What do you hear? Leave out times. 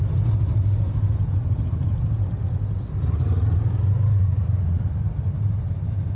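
Honda CL500 parallel-twin motorcycles running at low speed close by, one after another, with a steady low rumble. The engine note rises and falls as the riders work the throttle.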